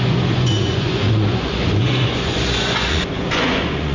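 Ford Mustang GT's 5.0-litre V8 with a Cobra Sport H-pipe centre section (resonators deleted) running at low revs, with a deep, throaty exhaust rumble that swells and eases unevenly as the car creeps forward under light throttle.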